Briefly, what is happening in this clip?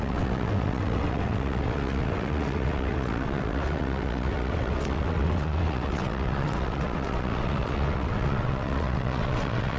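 Street ambience dominated by a steady, low engine drone.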